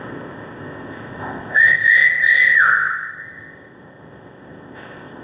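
African grey parrot whistling: three quick rising whistle notes about two seconds in, the last one sliding down, then a held tone that fades out.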